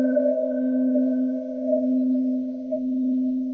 Fontaine Simon (Eure et Loir)
Église Notre Dame
17h- Tintement